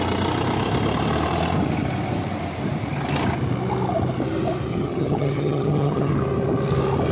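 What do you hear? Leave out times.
Diesel engine of a Preet 6049 60 HP tractor running steadily, with a JCB backhoe loader's engine running alongside.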